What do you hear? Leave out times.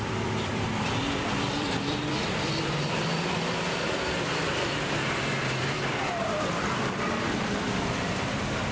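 Diesel engine of a loaded tandem-axle cargo truck running as the truck drives slowly past through deep mud.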